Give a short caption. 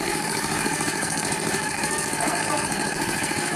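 A small engine running with a rapid, even chugging beat.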